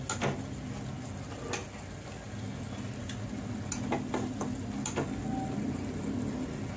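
Metal ladle clicking and knocking against a nonstick kadai while stirring upma, a handful of sharp clicks at uneven intervals, some in quick pairs, over a steady low hum.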